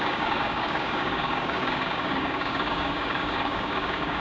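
A car's engine running at low speed, heard from inside the cabin as a steady hum with no sudden events.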